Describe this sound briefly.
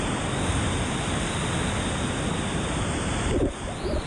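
Steady, loud rushing of a muddy whitewater river in flood, its rapids swollen by heavy rain, heard close by the camera.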